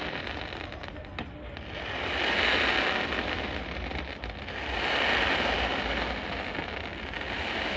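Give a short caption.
Fireworks crackling.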